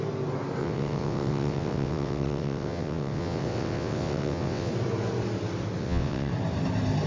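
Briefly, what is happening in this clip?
Several USRA stock cars' V8 engines running on a dirt oval, with overlapping engine notes rising and falling in pitch as the cars pass.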